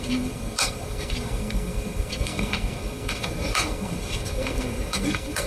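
Scattered light clicks and taps of packaging and a small plastic device being handled, with sharp clicks about one and four seconds in and a quick run of clicks near the end.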